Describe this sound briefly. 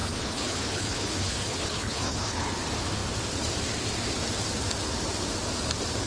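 Spillway water pouring steadily over a weir: a constant deep rush of falling, churning water, with the flow running high.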